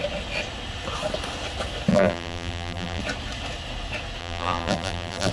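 Light knocks and taps of particleboard furniture panels being handled and fitted together over wooden dowels, with one sharper knock about two seconds in.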